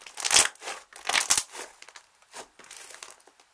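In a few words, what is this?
slime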